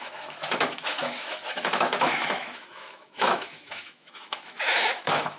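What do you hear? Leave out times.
Cardboard box being worked open by hand.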